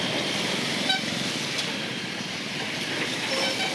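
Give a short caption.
Steady road and traffic noise heard from a vehicle moving through traffic, with a lorry passing close alongside.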